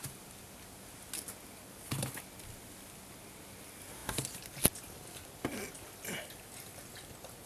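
Maine Coon kittens shuffling about on a blanket: scattered soft rustles and small taps, with one sharp click about four and a half seconds in.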